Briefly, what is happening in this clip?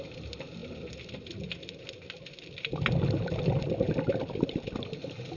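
Scuba diver breathing through a regulator underwater.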